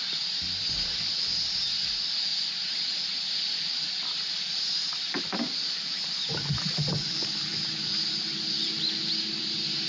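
A steady high insect drone over quiet open-water ambience on a small boat, with a few light knocks and water splashes near the middle.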